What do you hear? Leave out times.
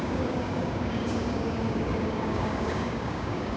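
London Underground 1973 Stock tube train pulling into the platform from the tunnel, its running rumble filling the platform.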